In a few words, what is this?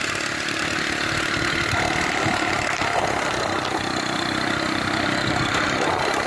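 motorcycle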